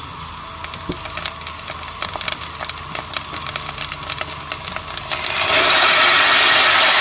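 Tomato paste frying in hot oil in a pan, with many small crackles and pops. About six seconds in, puréed tomato is poured onto the hot oil and a loud, even sizzling hiss takes over.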